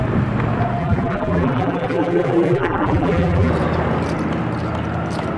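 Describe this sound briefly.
Motor vehicle engine running steadily in street traffic.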